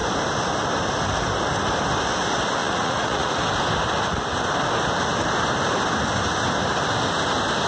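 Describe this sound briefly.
Sea surf surging and breaking among rocks at the foot of a cliff: a steady rushing wash of water.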